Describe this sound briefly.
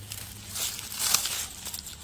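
Gloved hands rustling in dry leaf litter while picking chanterelle mushrooms and trimming them with a small knife: a run of short crinkling, crunching noises.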